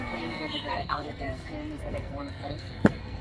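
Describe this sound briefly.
Distant voices of spectators and players calling out across the ballfield.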